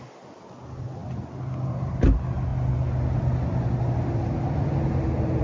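A car door, the 2023 Chevrolet Blazer RS's driver's door, shuts with one solid thump about two seconds in. A steady low vehicle hum runs on after it.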